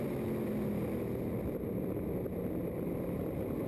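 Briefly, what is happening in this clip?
Modified stock car's engine at racing speed on track, heard from inside the cockpit.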